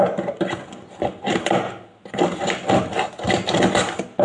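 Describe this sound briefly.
A cardboard shipping box being opened and handled: irregular scraping, rustling, tearing and knocks of cardboard and packaging.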